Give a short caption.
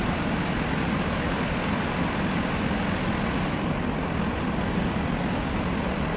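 Steady roar of a fast-flowing river running over rocks and rapids.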